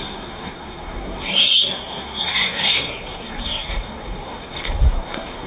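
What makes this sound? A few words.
bird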